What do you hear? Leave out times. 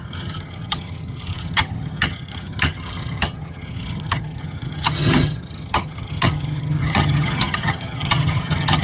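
Two Beyblade Burst spinning tops, Orpheus and Unicrest, whirring steadily on a plastic stadium floor.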